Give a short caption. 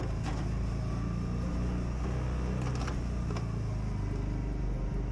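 Segway Snarler ATV engine running steadily as it pushes heavy snow with a front-mounted plow.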